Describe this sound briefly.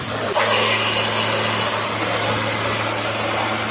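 Pressure washer spraying a car: the high-pressure water jet hisses against the bodywork over the steady hum of the washer's motor pump.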